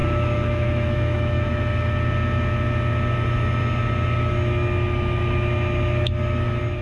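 Pilatus PC-7 Mk II turboprop engine and propeller running steadily while taxiing, heard from inside the cockpit: a deep drone with several steady whining tones. A single click about six seconds in, then the sound fades out near the end.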